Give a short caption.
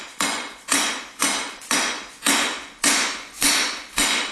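Hand hammer striking hot steel bar stock on an anvil, flattening the forged blank for a pair of tongs.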